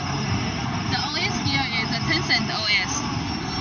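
Background voices chattering over the steady hum of a busy trade-show hall, with one voice clearest in the middle few seconds.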